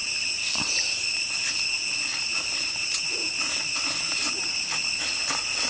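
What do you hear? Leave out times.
Steady high-pitched insect drone of several even tones, unbroken throughout.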